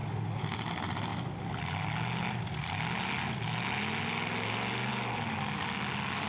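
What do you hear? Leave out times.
Several demolition derby cars' engines revving, their pitch rising and falling over and over as the cars accelerate and back off, loud and continuous.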